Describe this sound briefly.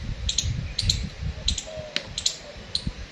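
Short, sharp chirps from small animals, scattered irregularly throughout.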